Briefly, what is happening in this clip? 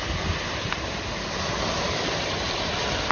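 Small waves washing and breaking over rocks at the water's edge, with wind buffeting the microphone.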